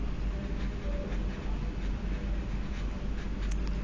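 A pen writing on paper: faint, irregular scratching strokes.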